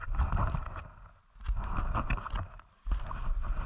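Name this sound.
wind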